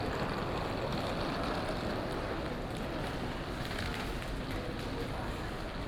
THSR Taichung Station, Taiwan - In the station lobby
In the station lobby